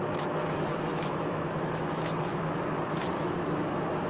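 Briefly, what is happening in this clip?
Four-engined Airbus A340-200 taxiing, its CFM56 jet engines running at idle with a steady rushing hum. A few short high-pitched ticks are scattered over it.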